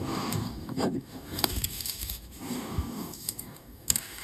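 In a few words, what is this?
watch bezel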